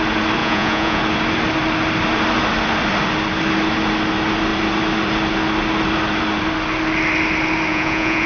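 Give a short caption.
Jet ski engine running steadily with a constant hum and a faint high whine, over a steady rushing noise.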